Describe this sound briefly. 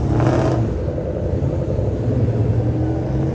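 Mustang engines driving past one after another with a steady low exhaust rumble. Several cars accelerate hard.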